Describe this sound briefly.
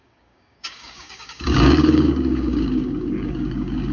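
Ford Mustang GT's 5.0 V8, breathing through a Borla ATAK cat-back with an X-pipe, warm-starting. After a brief click.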